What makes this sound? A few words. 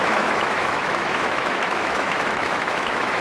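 audience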